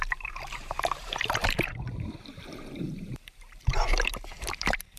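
A large dog jumps into a swimming pool with a heavy splash, then water sloshes and gurgles against a camera sitting at the waterline. There are further sharp splashes about four and five seconds in.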